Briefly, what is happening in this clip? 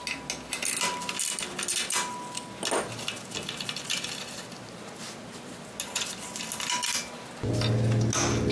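Metal hand tools clicking and clinking on the exhaust head pipe nuts at the front cylinder of a Yamaha XV1100 Virago, in irregular sharp taps with a little ringing.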